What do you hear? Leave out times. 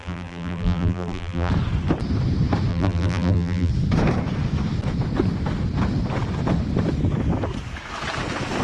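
Strong wind buffeting the microphone over the rushing splash of water along a windsurf board sailing fast through chop.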